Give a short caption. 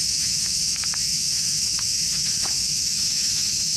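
A dense, steady chorus of cicadas singing loudly, with scattered sharp crackles and pops from a wood campfire.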